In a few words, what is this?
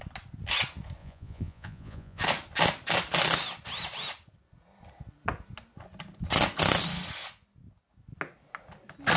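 impact driver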